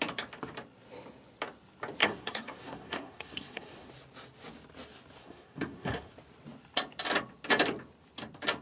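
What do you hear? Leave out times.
Irregular knocks and clicks of things being handled and moved about, a few of them sharp and loud, with a mechanical rattle between them.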